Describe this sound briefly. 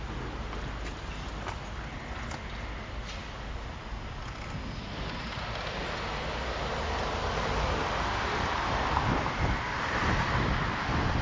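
Wind rushing over a helmet-mounted action camera while cycling, over a steady low rumble of city street traffic.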